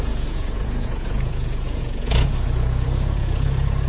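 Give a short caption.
Jeep engine running steadily under way, heard from inside the canvas-covered rear of the vehicle.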